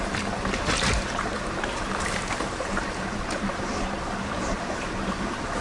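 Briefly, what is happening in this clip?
Field recording of a trickling stream at a watering hole, with scattered splashes and clicks.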